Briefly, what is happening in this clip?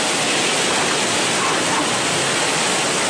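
A Julun SPG automatic granite polishing line running: a steady, even rushing noise.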